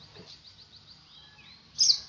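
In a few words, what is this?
magpie-robin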